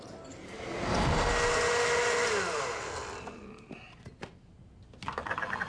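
Kitchen blender running loud, its motor tone held steady, then sliding down in pitch as it is switched off and spins down about two and a half seconds in.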